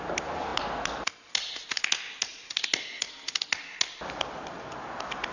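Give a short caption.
A run of sharp hand taps and slaps, some in quick clusters, over a light steady hiss.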